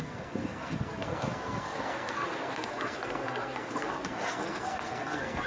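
Indistinct chatter of several people talking at once outdoors, with no single voice clear, holding at a steady level.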